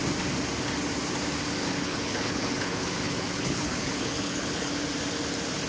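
Steady drone of construction-site machinery: an even noise with a low, constant hum.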